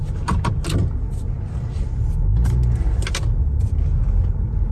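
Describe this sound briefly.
Low road and engine rumble heard from inside a moving car's cabin.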